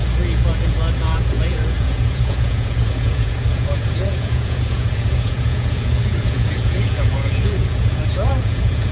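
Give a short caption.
Boat engine running at a steady low drone, with indistinct voices of people on deck over it.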